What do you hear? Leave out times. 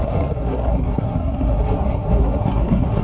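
Chevrolet 2500HD's Duramax turbo-diesel V8 running through its bed-mounted exhaust stacks.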